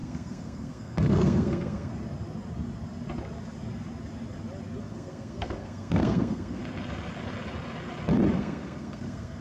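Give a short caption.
Aerial fireworks shells bursting overhead.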